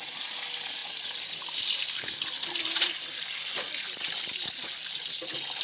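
A steady stream of water running into a plastic tub full of freshly caught fish, with scattered splashes as the water and fish move.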